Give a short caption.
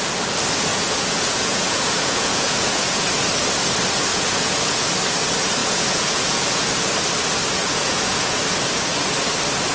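Heavy rain pouring down in a steady, loud hiss that does not let up.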